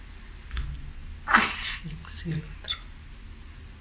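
Newborn baby fussing with short whimpers, and one louder breathy burst about one and a half seconds in.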